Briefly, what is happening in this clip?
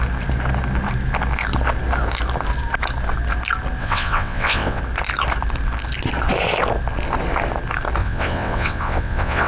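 A person eating with the hand: biting into and chewing spicy roasted chicken, with many small crunches and clicks.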